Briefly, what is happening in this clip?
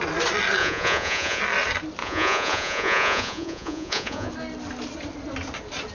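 A utensil stirring and scraping in a metal wok of sweet and sour sauce.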